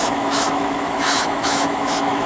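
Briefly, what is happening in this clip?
Airbrush spraying paint in dozens of short hissing bursts as the trigger is pressed and released.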